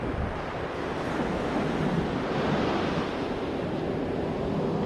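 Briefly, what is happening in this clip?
Pacific surf breaking and washing up onto a sandy beach, a steady rush of water that swells as waves come in.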